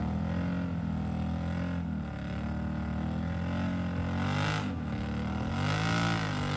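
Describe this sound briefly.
Off-road four-wheeler engine revving.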